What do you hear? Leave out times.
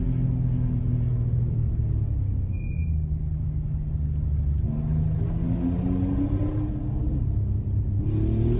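Alfa Romeo Giulia Quadrifoglio's twin-turbo V6, heard from inside the cabin. Its pitch rises and falls several times as the car accelerates and eases off along a winding road, over a steady low road rumble.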